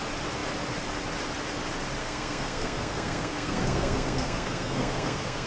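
Steady city rain pattering on hard surfaces, with a few individual drops ticking. A low rumble of distant thunder swells about three and a half seconds in and fades again.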